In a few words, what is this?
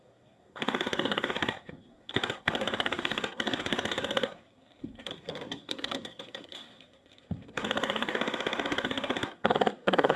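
airsoft rifle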